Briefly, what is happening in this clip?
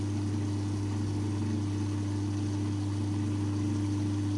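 Electriq EQDWTTGF tabletop dishwasher running its wash.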